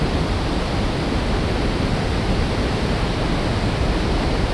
Croton Dam Rd, Croton-On-Hudson, NY, USA - Croton Dam
The intense roar of the waterfall colors the surroundings.
3 April 2010, ~13:00